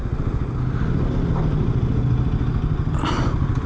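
Bajaj Pulsar NS200's single-cylinder engine running steadily under the rider, with a short rushing noise about three seconds in.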